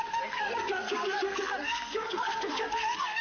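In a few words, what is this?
laughter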